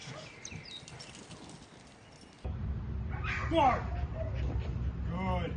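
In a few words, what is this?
dog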